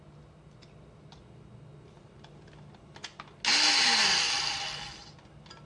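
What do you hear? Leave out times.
Plastic parts of an MR DIY hand blender and its chopper attachment clicking and knocking as they are handled and fitted together.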